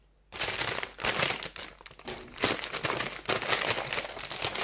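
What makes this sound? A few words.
paper bag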